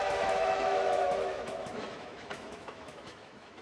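Train horn blowing a chord of several steady notes that stops about one and a half seconds in, followed by scattered clicks and faint falling tones of a train as the sound fades away.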